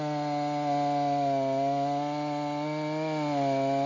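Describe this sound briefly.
Stihl 500i fuel-injected two-stroke chainsaw running hard under load, ripping a cedar log lengthwise in a homemade chainsaw mill. The engine note holds high and steady, sagging and recovering briefly a couple of times as the load on the chain changes.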